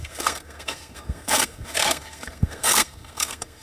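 A metal shovel scraping and scooping loose soil: a string of short, irregularly spaced scrapes, roughly one to two a second.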